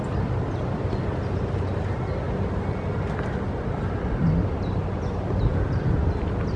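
Steady wind noise on the microphone, with a few light knocks from two young goats butting heads. A string of short, high, falling chirps sounds in the background.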